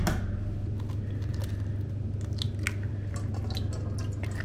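An egg cracked against a stainless steel mixing bowl right at the start, then faint clicks of eggshell and light drips as the yolk is tipped between the shell halves and the egg white falls into the bowl.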